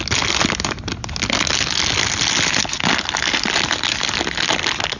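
Clear plastic bag crinkling irregularly as it is handled, with a power adapter and cable inside.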